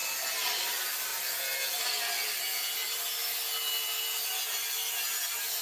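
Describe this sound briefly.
Angle grinder cutting into a steel drum: a continuous, loud grinding with the motor's pitch wavering under load.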